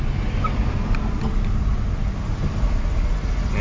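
Car cabin noise while driving slowly in heavy traffic: a steady low rumble of engine and road noise heard from inside the car.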